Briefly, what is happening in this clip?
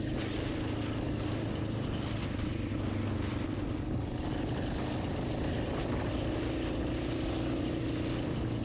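ATV engine running at a steady, even speed while riding, over rushing wind and terrain noise, with no big revs or drops.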